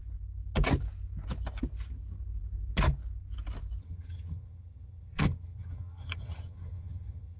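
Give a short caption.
Pickaxe and shovel digging into hard, dry, stony earth.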